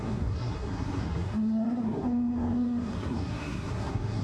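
A loud, steady droning hum from the sky, of unknown origin, with a few fainter higher tones over a low rumble. The drone swells about one and a half seconds in, then eases back.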